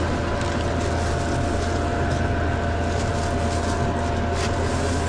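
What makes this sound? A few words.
machine hum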